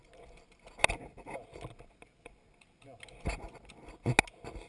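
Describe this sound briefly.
Tall dry weeds and brush rustling and scraping against clothing and gear as someone pushes through them.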